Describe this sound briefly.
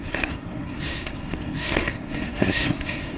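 Woven plastic rice sack rustling and scraping as its gathered top is tied shut with a cord, with a few short sharp clicks.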